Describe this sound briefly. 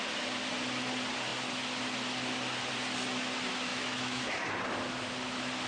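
Steady hum and hiss of running workshop machinery.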